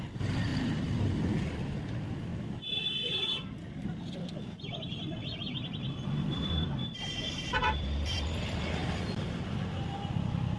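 Background street noise: a steady low rumble with several short, high-pitched tones sounding now and then.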